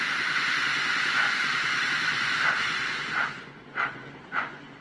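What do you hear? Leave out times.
Sound decoder of a Graham Farish N gauge Stanier 8F steam locomotive model.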